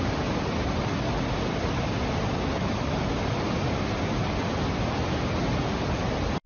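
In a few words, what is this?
waterfall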